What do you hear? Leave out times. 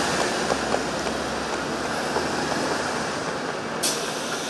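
Busy city street ambience: steady traffic noise under the murmur of passing people's voices.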